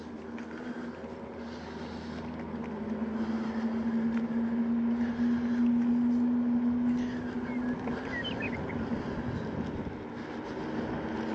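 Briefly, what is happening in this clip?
Segway Ninebot Max G2 electric scooter under way.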